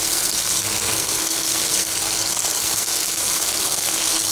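Chicken momos deep-frying in hot oil: a steady, dense sizzle and bubbling of the oil around the dumplings, with a faint steady hum underneath.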